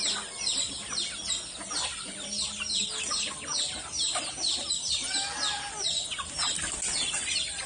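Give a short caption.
A flock of young bantam chickens clucking and giving many short, high calls as they feed, with a few sharp clicks.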